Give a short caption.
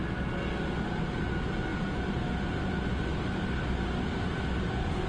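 CC 203 diesel-electric locomotive running steadily as it draws a passenger train slowly into the platform.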